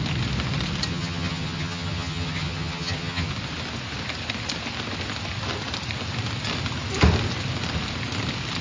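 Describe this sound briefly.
Steady thunderstorm rain falling.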